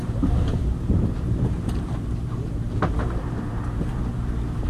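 Fishing boat's engine humming steadily, with wind on the microphone. A short knock about three seconds in.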